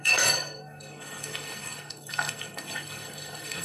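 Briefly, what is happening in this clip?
A hand mixing cornflour into marinated chicken pieces in a stainless steel bowl.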